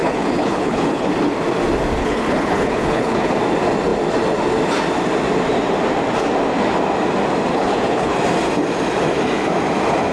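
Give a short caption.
R46 subway train pulling into an underground station and running along the platform past the listener: a loud, steady noise of wheels and running gear on the rails, with a few sharp clicks here and there.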